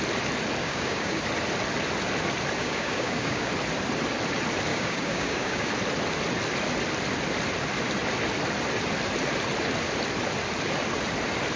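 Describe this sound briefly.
A river flowing: a steady, even rush of running water.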